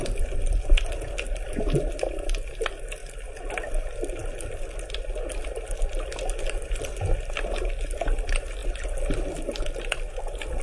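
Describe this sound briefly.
Muffled underwater ambience picked up by a submerged camera: a steady low rumble and water wash, dotted with many small clicks and crackles.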